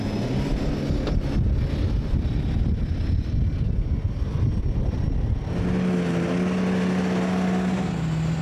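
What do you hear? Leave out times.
Large farm tractor engines running hard and revving in deep mud, the sound changing with each short clip.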